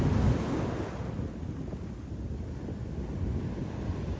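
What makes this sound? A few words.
ocean waves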